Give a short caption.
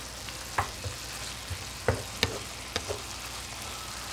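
Chopped shallots, garlic and chilies sizzling in a non-stick frying pan.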